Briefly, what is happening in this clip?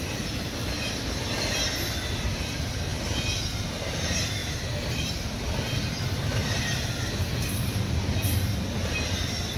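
Double-stack intermodal freight train's well cars rolling past close by: a steady rumble of steel wheels on the rails with repeated clicking.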